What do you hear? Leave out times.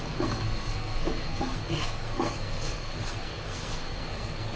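Light rubbing and scattered soft clicks and taps of food preparation by hand, over a steady low hum and a faint thin high whine.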